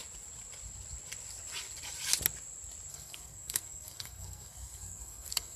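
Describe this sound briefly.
Fresh coconut palm leaf strips rustling and crackling as they are handled and threaded through a woven palm basket, in small irregular clicks.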